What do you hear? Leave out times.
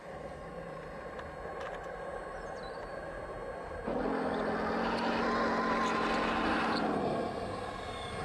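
Heng Long RC StuG III tank driving, a steady engine-like drone that shifts in pitch as it speeds up and slows.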